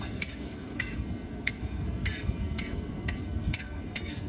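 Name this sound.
spatula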